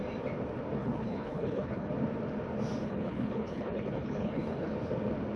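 Steady running noise inside the passenger car of a moving Stadler FLIRT (EPg) electric train: wheels on rails with a faint steady hum, and one sharp click near the end.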